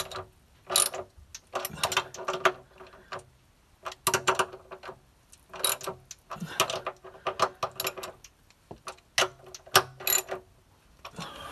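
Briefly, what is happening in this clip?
Ratchet of a socket wrench clicking in many short runs as it turns a water heater's heating element.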